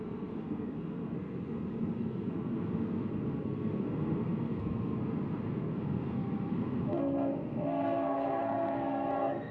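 Union Pacific E9 diesel locomotives and their passenger train running with a steady, building rumble. Near the end the locomotive's air horn sounds a chord of several tones: a short blast, then a longer one of about a second and a half.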